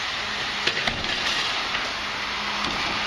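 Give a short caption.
MAN TGS 26.320 garbage truck's six-cylinder diesel running while its Faun Variopress rear lifter raises and tips a large four-wheeled wheelie bin into the hopper.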